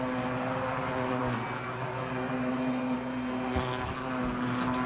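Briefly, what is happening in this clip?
Vacuum cleaner running steadily, a motor hum over a rush of air, its pitch shifting slightly now and then.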